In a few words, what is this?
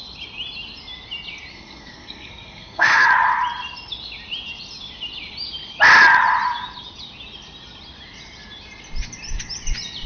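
goat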